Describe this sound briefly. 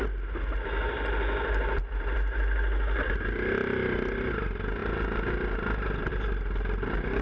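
Honda CRF250L's single-cylinder four-stroke engine running as the dirt bike is ridden along a rough trail, its pitch rising and falling with the throttle, with knocks and rattles from the ground.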